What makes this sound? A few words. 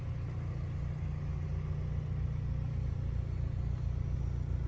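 car engine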